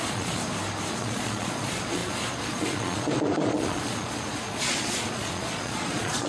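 Whiteboard eraser rubbed across a whiteboard, wiping off marker writing, with a quick run of about five harder strokes a little past the middle.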